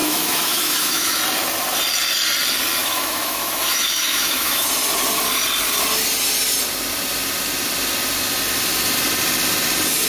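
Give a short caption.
A belt grinder grinding a steel cleaver blank held flat against the abrasive belt: a loud, continuous rasping hiss that swells and fades with each pass of the blade, over the steady run of the machine.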